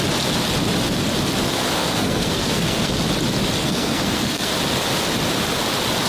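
Wind buffeting the microphone: a steady low rumbling rush with a fainter hiss above it, easing off over the last couple of seconds.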